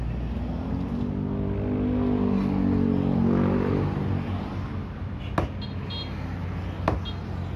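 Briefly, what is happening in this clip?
Cleaver chopping through fish on a thick wooden block.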